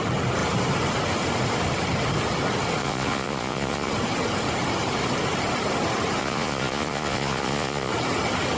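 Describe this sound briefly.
Steady rush of water pouring over a concrete weir and churning through the rapids below it, with a few short low bumps.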